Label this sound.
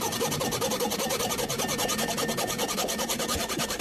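hand tool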